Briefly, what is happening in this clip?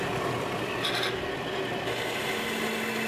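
Horizontal metal-cutting bandsaw running, its blade cutting through a 304 stainless steel swedge reducer clamped in the vise, with an even, steady grind.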